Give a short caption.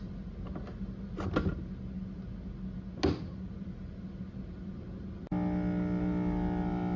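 A capsule espresso machine has a capsule loaded and its lever shut with a few clicks, one loud.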